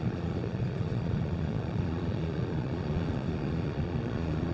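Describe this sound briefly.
Steady rumble of busy street traffic, with wind noise on the microphone.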